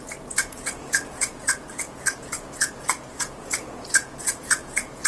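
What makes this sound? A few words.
syringe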